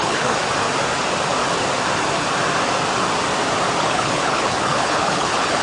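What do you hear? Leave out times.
Heavy rain, a steady hiss at an even level.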